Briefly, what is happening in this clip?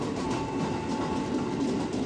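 Tokyo Metro 6000 series electric multiple unit running past, its VVVF inverter whining in tones that shift in steps.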